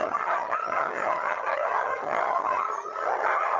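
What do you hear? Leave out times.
A pack of sled dogs barking all at once in a continuous, overlapping din: the excited clamour of sled dogs being hitched up and eager to run.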